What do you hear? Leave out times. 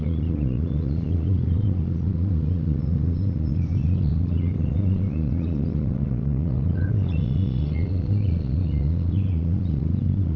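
Small birds chirping and calling on and off, over a steady low mechanical hum that is louder than the birds.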